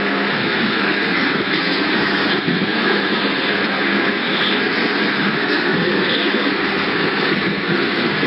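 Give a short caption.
Steady rushing background noise with a faint low hum.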